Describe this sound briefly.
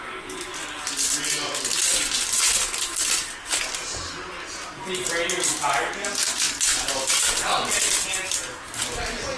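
Foil wrappers of Panini Donruss football card packs crinkling and tearing as the packs are ripped open by hand. Many sharp, irregular crackles run throughout.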